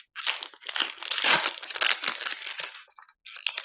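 Plastic trading card pack wrapper crinkling and tearing as it is ripped open by hand, in irregular rustling bursts.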